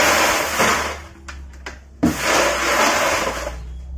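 Rocks poured from a plastic bucket into a plastic crate: a rush of stones that dies away about a second in, a few separate clicks, then a second, shorter pour starting sharply about two seconds in.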